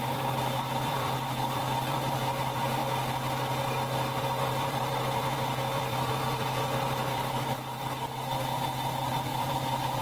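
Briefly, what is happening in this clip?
A 6-by-9-inch belt and disc sander running steadily while a small wooden piece is sanded on its disc.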